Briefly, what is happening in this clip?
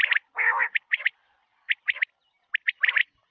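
Quail calling.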